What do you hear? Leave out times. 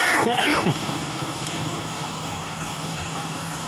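Dump truck's diesel engine running steadily at idle.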